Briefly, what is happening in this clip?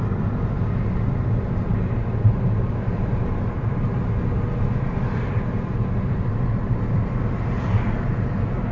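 Car interior noise while driving.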